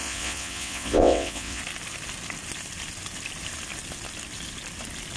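Fish fillets and ginger slices frying in oil in a pan, with a steady sizzle and one knock about a second in.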